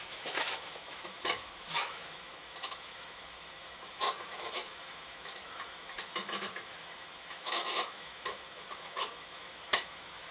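Scattered light clicks, taps and scrapes of hands working at the back of a vintage TV set's cabinet, shifting the ion trap magnet along the picture tube's neck. The sharpest click comes about nine and a half seconds in.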